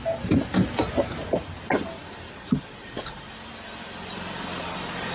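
The 2017 Ford Police Interceptor Utility's newly installed engine idling just after its first start, heard faintly at first and growing steadily louder over the last second or two. In the first three seconds a string of sharp knocks and clicks sounds close by.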